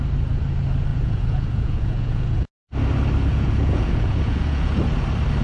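Hindustan Ambassador on the move, heard from inside the cabin: a steady low engine and road rumble, broken by a moment of silence a little under three seconds in.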